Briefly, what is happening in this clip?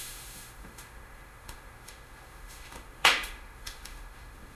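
Tarot cards handled and shuffled by hand.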